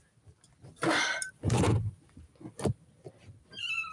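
Knocks and a loud thump in a stainless steel kitchen sink, with a brief rush of splashing, as a wet kitten struggles and scrambles while being bathed; a short high-pitched sound comes near the end.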